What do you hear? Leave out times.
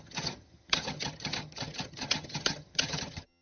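Typewriter keys clacking in a fast, irregular run of strokes.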